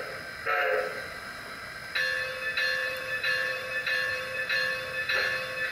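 Steam locomotive whistle blowing two short blasts, then the locomotive bell starts ringing about one and a half seconds in, struck about one and a half times a second: the signals for a train about to depart.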